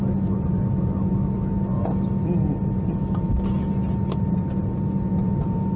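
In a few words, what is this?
aircraft cabin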